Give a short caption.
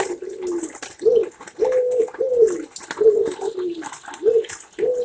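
A pigeon cooing.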